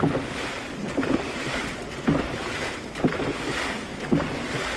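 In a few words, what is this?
dragon boat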